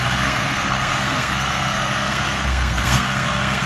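Tractor diesel engines running steadily, with a short low thump about three seconds in.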